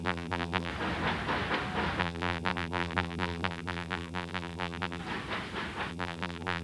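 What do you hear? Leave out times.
Steam locomotive working steadily.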